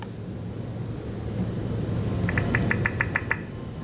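A computer's volume-change feedback blips: about eight short, evenly spaced high blips, some seven a second, as the volume is stepped up, over a steady low hum.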